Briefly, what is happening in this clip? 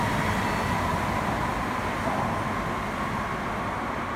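Sapporo Namboku Line rubber-tyred subway train running.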